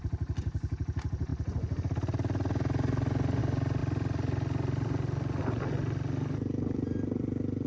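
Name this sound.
ATV engine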